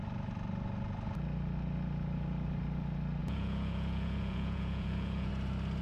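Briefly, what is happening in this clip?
Small Honda four-stroke outboard motor running steadily under way, with water rushing along the hull.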